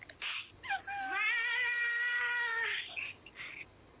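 A long, high-pitched wavering cry, held for about two seconds after a brief rise in pitch, preceded by a short sharp noise about half a second in.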